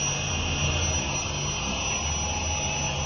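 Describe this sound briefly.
Handheld UV bed vacuum cleaner running as it is moved over a bed sheet and pillow: a steady motor whine with a rushing hiss.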